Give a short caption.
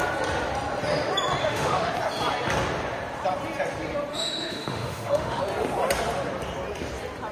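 Echoing school-gym ambience between badminton rallies: players' voices chattering, with a few sharp knocks and short squeaks of sneakers on the hardwood court.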